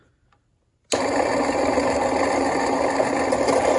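A homemade electric pencil sharpener switched on about a second in: its 12-volt geared motor spinning the cutter cartridge with a steady whir. A couple of light clicks come near the end.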